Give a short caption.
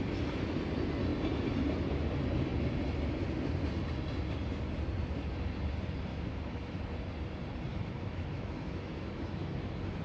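Freight cars of a passing Norfolk Southern mixed freight train rolling by on the rails with a steady rumble.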